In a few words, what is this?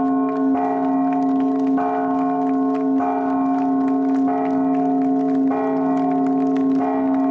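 church bell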